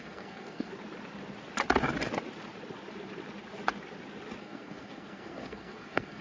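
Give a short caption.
Hand digging tool chopping into soil.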